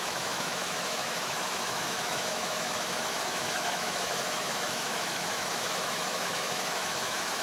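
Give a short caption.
Steady rush of water and mud churned by a Kobashi rotary harrow puddling a flooded rice paddy, over the even hum of the half-track tractor's engine pulling it.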